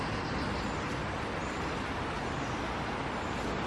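Steady road-vehicle noise: an even, unbroken noise with no distinct events.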